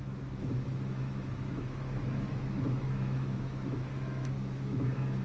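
Vinyl record playing through an Ortofon phono cartridge: a steady low droning hum with light surface noise and a few faint clicks. Faint higher tones creep in near the end.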